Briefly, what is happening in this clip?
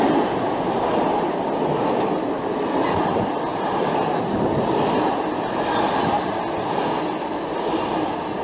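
Intermodal container freight train passing close by.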